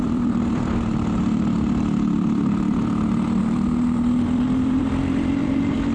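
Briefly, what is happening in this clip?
Briggs & Stratton LO206 single-cylinder four-stroke kart engine running at racing speed, heard onboard.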